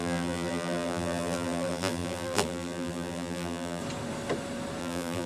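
Tractor running, heard from inside its cab while driving with a front snow plough: a steady hum with a constant whine. A few sharp clicks or knocks break through, the loudest about two and a half seconds in.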